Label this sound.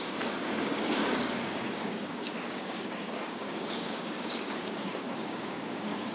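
chirping animal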